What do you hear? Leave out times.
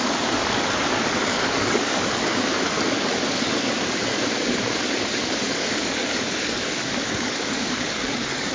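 Shallow mountain stream rushing over bare rock slabs and splashing down small cascades.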